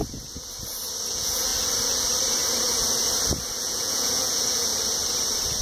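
Honeybees buzzing at the entrance of a top-bar hive: a steady hum that grows louder over the first couple of seconds and then holds. A short knock just after the start and another about three and a half seconds in.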